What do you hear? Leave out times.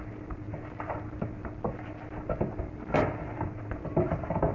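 Hands tossing powder-coated raw potato pieces in a glass bowl: a soft patter of pieces and fingers rubbing and tapping against the glass.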